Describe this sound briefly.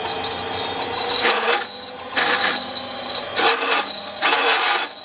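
Benchtop metal lathe turning in low gear with the tool cutting metal.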